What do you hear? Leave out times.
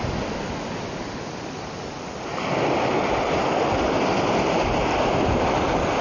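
Small ocean waves breaking and washing up a sandy shore.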